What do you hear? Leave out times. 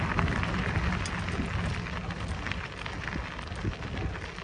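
Bicycle tyres rolling over an unpaved forest path.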